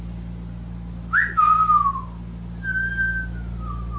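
A person whistling: a short note that rises and then slides down, then a longer held note that slowly falls in pitch, over a steady low hum.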